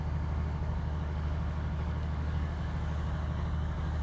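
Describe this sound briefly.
A steady low engine hum, like a vehicle engine idling, unchanging throughout.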